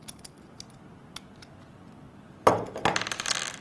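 Small metal clicks as hex bolts are worked loose from a target archery sight's dovetail mount, then, nearly three seconds in, a louder metallic clatter lasting about a second as the freed bolt and sight parts are set down on a wooden table.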